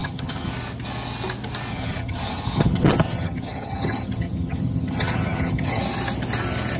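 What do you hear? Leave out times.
Wide-format inkjet printer printing a screen-print film positive.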